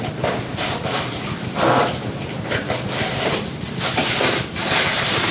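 Packaging rubbing and scraping in irregular strokes as statue heads are pulled out of it by hand.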